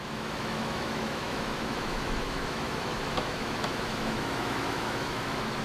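Steady hum and rush of running machinery, fading in at the start, with a couple of faint clicks midway.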